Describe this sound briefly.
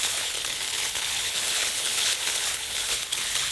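Rice vermicelli sizzling in hot oil in a wok as it is spread flat with chopsticks, with a steady sizzle full of fine crackles. The noodles are being pan-fried on one side to brown them.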